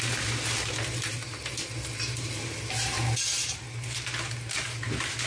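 Dry spaghetti rattling and clicking against a steel pot as it is shaken from a plastic packet into boiling water, with the packet crinkling, over a steady low hum.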